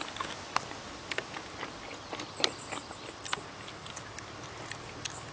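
Irregular faint clicks and taps, a few a second, over a low hiss, with a few short, very high chirps.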